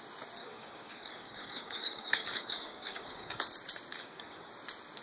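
Dogs moving about, making a run of light clicks between about one and three seconds in, with a few more near the end.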